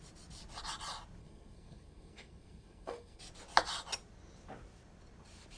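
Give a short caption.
Kitchen knife cutting tomatoes into wedges on a wooden cutting board.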